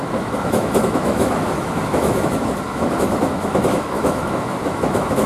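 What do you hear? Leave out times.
Running noise inside the passenger car of a JR 211 series 3000-subseries electric multiple unit under way: a steady rumble of the wheels on the rails.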